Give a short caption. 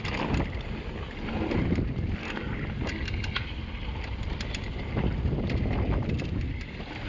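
Mountain bike riding fast down a dirt and gravel trail: tyres rolling and crunching over the ground, the bike rattling over bumps, and wind on the microphone.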